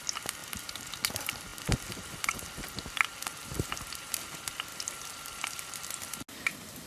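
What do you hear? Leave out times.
Water sizzling and popping in a clay pan over a small wood fire, with crackling from the fire.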